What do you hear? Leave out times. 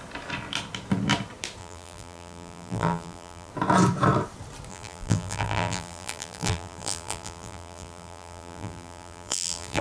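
Plastic K'nex rods and connectors being handled and snapped together: scattered clicks and short rattles.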